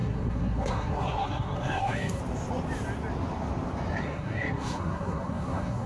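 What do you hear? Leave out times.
Players shouting to each other on an artificial-turf football pitch, with a few sharp thuds of the ball being kicked, over a low steady rumble.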